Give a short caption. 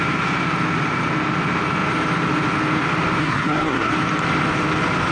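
New Holland T7.245 tractor's six-cylinder diesel engine running steadily under load as it pulls a reversible plough through the ground. It grows gradually louder as the tractor comes close and passes.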